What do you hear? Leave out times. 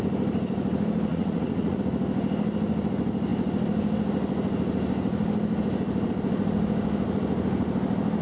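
Domestic cat purring steadily, a low continuous rumble that swells and fades in a slow even rhythm with its breathing.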